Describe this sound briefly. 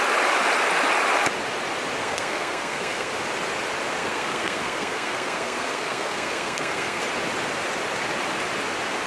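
Shallow river rushing steadily over a pebble bed.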